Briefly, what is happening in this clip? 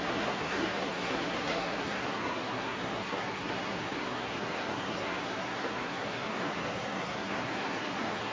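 The Reka river rushing over rapids and a waterfall at the bottom of the gorge: a steady, unbroken wash of water noise.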